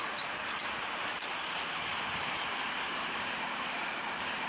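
Steady rushing background noise, with a few small sharp clicks in the first second and a half as buckles and clips on a search dog's harness pack are handled. A faint low hum joins partway through.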